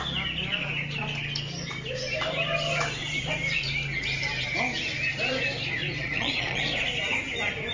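Many caged cucak hijau (green leafbirds) singing at once: a dense, unbroken chorus of overlapping high chirps and trills.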